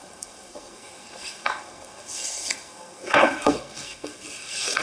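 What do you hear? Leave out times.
A wooden rolling pin rubbing and rasping over a thin sheet of dough on a floured wooden board, in separate strokes.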